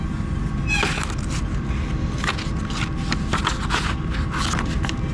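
A paper instruction sheet crackling and rustling in short sharp bursts as it is handled and laid down, over a steady low hum.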